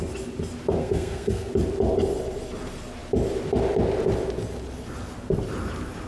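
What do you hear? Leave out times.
Felt-tip marker writing on a whiteboard.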